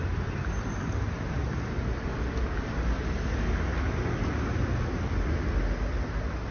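Steady city traffic noise: a continuous low rumble of cars on a wet street.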